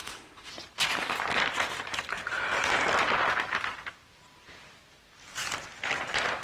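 Large newspaper pages rustling and crinkling as they are turned and smoothed flat, in two bouts with a short pause between.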